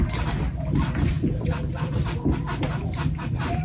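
A person quietly eating a sushi roll: soft chewing and mouth sounds with a few small clicks, over a low steady room hum.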